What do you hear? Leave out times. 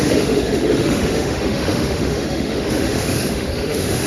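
Freight cars of a long train rolling past: a steady, loud rumble of steel wheels on rail with a repeated clickety-clack as the wheel sets cross rail joints.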